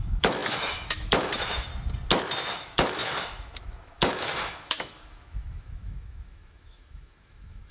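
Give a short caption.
Rapid semi-automatic fire from a 5.56 IWI Zion-15 AR-15 fitted with a VG6 Gamma muzzle brake.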